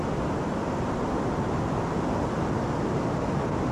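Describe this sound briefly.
Pacific surf breaking and washing up a flat sand beach.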